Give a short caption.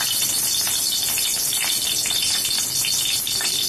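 Sliced onions and a dried red chilli dropped into hot oil in an iron kadai. The oil starts sizzling loudly the moment they go in and keeps up a steady, crackling fry as the onions crisp.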